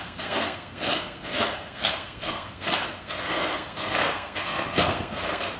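A dog grooming brush with fine wire pins stroking through a poodle's dense curly coat: faint, even brushing strokes, about two a second.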